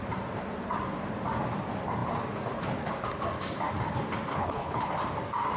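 Hoofbeats of a grey horse trotting on the sand footing of an indoor arena: a run of uneven soft strikes that grow louder near the end.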